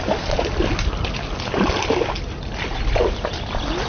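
Irregular water splashing from a hooked wild brown trout being played at the surface of a stream.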